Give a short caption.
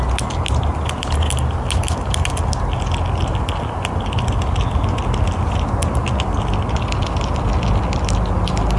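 Red squirrel cracking and nibbling sunflower seeds from a hand.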